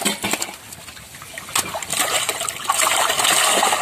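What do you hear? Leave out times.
Water splashing and sloshing as live fish are taken from a net and dropped into a water-filled plastic drum.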